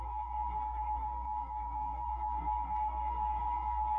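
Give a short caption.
Emergency Alert System audio from a television's speaker.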